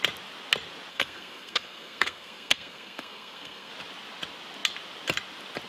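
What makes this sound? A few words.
pick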